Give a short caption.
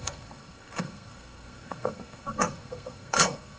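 Irregular metallic clicks and knocks from a chuck key turning the jaw screws of a four-jaw lathe chuck, loosening and tightening the jaws to true up the work piece.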